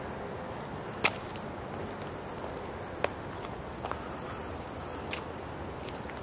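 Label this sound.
footsteps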